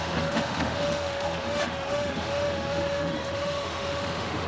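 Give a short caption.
2009 Bobcat T190 track loader's diesel engine running as the machine drives on its rubber tracks.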